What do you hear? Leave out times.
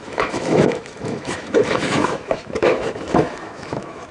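Cardboard figure box being handled and turned over: rubbing and scraping of the box, broken by several sharp knocks as it taps against a wooden tabletop.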